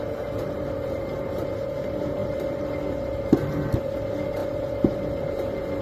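Slotting head on a Pervmajska ALG-100c milling machine running, its cutter stroking up and down in the bore of a metal ring to cut a keyway. There is a steady motor hum with a held tone, and three sharp knocks come about three and a half to five seconds in.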